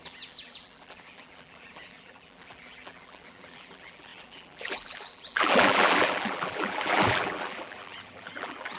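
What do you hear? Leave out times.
A flock of bee-eaters calling over a pool, with short chirping calls scattered throughout.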